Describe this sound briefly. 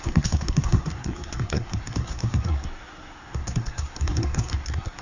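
Typing on a computer keyboard: a run of irregular key clicks with a couple of short lulls.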